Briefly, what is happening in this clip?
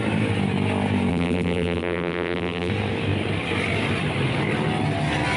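Several motorcycles passing one after another at speed, engines revving hard, their pitch climbing and falling again and again as each bike goes by.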